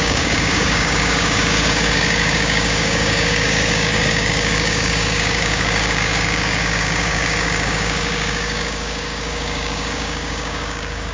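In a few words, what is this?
diesel generator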